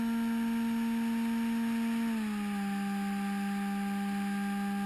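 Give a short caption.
Electric motor and pusher propeller of an EasyStar 2 RC foam plane, close to the onboard camera.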